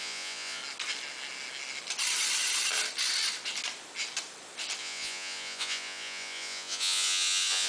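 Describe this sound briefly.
Lego NXT card-dealing robot at work.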